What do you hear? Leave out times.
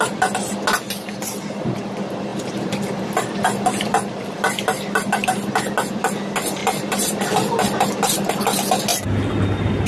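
Two people eating noodles: steel spoons and forks clicking and scraping on steel plates, mixed with slurping and chewing, as a fast, irregular run of sharp clicks.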